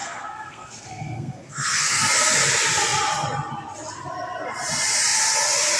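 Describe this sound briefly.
Chalk scraping across a blackboard as long straight lines are drawn.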